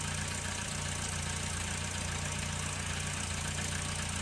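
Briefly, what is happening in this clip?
VW T4 van engine idling steadily: a low, even hum.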